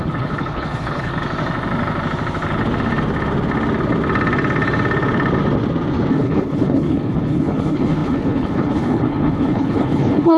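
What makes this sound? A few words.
railcart engine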